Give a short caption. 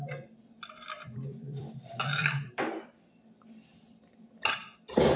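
Metal fork scraping and clinking against a bowl while scooping rice, several sharp clinks and short scrapes.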